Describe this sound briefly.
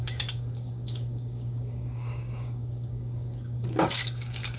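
Small metallic clicks and clinks as a True Temper 327 spincast reel and hand tools are handled.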